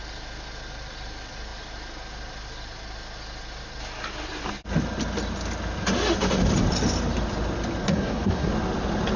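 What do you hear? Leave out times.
Car engine idling, heard from inside the cabin as a steady low hum.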